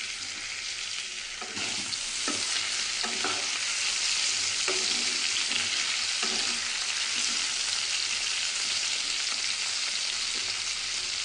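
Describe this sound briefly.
Diced potatoes sizzling as they fry in hot oil in a non-stick kadai, with a wooden spatula scraping and turning them now and then.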